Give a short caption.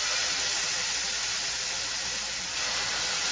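Skewers of masala-marinated mutton liver sizzling in hot oil as they are laid on a frying pan.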